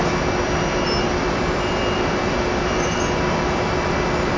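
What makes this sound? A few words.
machinery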